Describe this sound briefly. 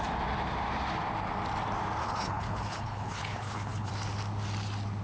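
A 1949 John Deere M's two-cylinder engine idling steadily.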